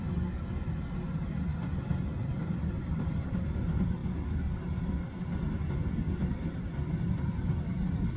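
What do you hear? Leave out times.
Kubota tracked rice combine harvester running steadily while cutting and threshing rice: a continuous engine and machinery drone with a humming, whirring layer above it.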